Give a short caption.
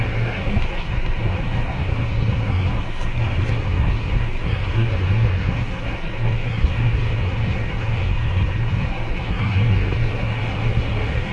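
John Deere tractor engine running under way, heard from inside the cab: a steady low drone with a faint higher whine above it.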